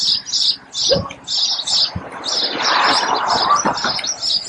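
Small birds chirping continuously: a steady run of short, high chirps, three or four a second, with a broader swell of noise rising and fading near the middle.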